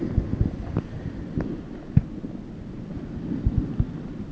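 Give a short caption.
Wind rushing over a handheld camera's microphone, with irregular soft low thumps and a few sharper knocks as the camera is jostled.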